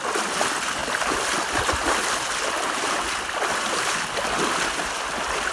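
Water sloshing and splashing as someone wades across a high, fast creek, starting about half a second in, over the rush of the stream.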